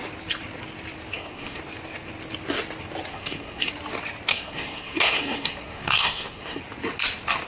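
A person biting and chewing crisp papad (papadum), with a few sharp crunches in the second half, the clearest about five, six and seven seconds in, between softer mouth sounds.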